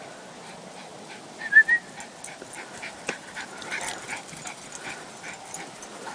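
Two short, high squeaks about one and a half seconds in, from a Boston Terrier and her squeaky ball, followed by a run of soft clicks and rustling.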